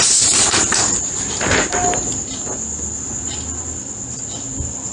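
A pause in the recitation, nearly quiet. A faint, steady high-pitched tone runs underneath. A few soft clicks come as the voice trails off in the first two seconds.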